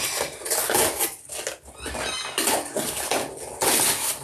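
Toy packaging being handled and opened: rustling in several short bursts, with quieter gaps between.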